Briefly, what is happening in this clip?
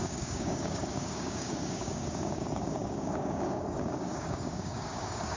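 Wind rushing over the microphone and skis hissing and scraping on packed snow during a downhill run: a steady, even noise with no breaks.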